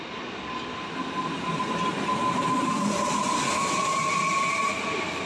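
Koleje Mazowieckie electric multiple unit moving past the platform: a rumble of the cars with a high whine that climbs slightly in pitch from about a second in, and a second, higher whine joining later. The sound grows louder toward the middle and eases near the end.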